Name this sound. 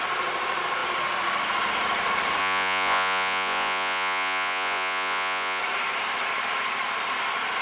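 motorcycle engine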